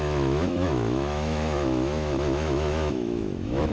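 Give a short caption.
Yamaha motocross bike's engine heard close up from the rider, revving up and down over and over as the throttle is opened and closed and gears change, with brief drops in revs now and then.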